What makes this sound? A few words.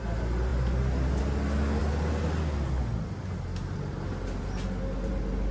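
bus engine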